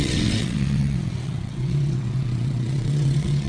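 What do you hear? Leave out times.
Honda TRX90 quad's small four-stroke single-cylinder engine running as it is ridden around.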